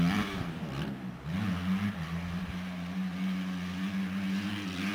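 Motocross dirt bike engine running on the track. Its pitch dips twice in the first two seconds as the throttle comes off, then holds steady.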